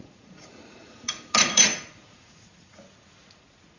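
Steel chuck key and four-jaw lathe chuck clinking: a small click, then a loud ringing metallic clatter of two quick strikes about one and a half seconds in, then a few faint ticks, as the jaws are adjusted to center a gear.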